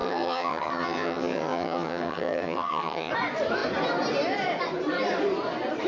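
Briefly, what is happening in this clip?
Many voices chattering at once in a large hall, children's voices among them, with no single speaker standing out.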